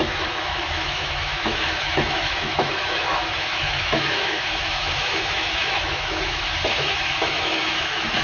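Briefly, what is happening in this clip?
Soaked mung dal, potatoes and a rohu fish head sizzling in hot oil in a wok, stirred and tossed with a wooden spatula that scrapes and knocks against the pan again and again. This is the dal being fried dry in the spices before water goes in.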